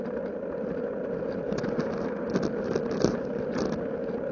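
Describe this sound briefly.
Bicycle riding on an asphalt path, heard from a camera mounted on the bike: a steady rolling noise with scattered small clicks and rattles.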